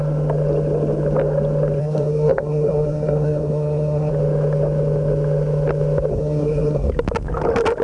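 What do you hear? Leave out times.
Steady motor hum heard underwater, with scattered clicks and bubbling, plausibly the dive boat's engine or air compressor carried through the water.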